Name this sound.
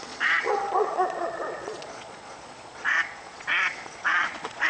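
duck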